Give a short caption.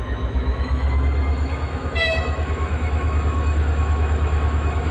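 M62M 'Gagarin' diesel locomotive pulling away with a train.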